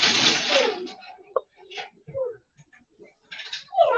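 A burst of rustling or handling noise lasting about a second, then faint scattered voices and a single sharp click, heard over a video call.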